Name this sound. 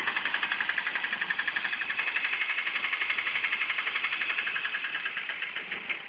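motorcycle engine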